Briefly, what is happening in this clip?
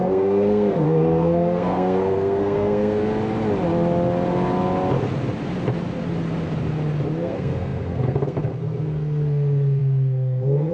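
Stage 2 VW Golf 7.5 R's turbocharged 2.0-litre four-cylinder, with a full aftermarket exhaust, heard from inside the cabin under hard launch acceleration. The revs climb fast through four quick DSG upshifts, each dropping the pitch.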